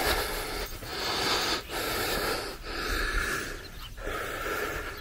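A man's faint breathing close to the microphone, one breath roughly every second.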